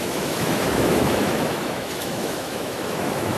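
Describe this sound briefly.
Ocean surf.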